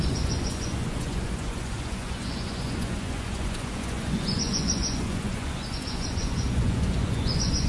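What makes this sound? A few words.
rain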